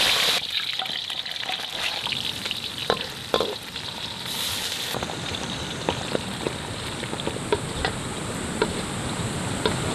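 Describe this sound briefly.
A whole fish frying in hot oil in a wok, sizzling and crackling with scattered pops. The hiss swells when a liquid is poured into the pan.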